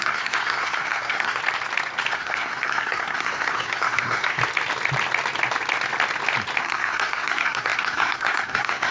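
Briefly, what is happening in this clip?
Audience applauding.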